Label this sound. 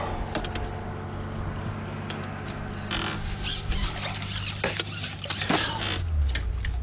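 fishing tackle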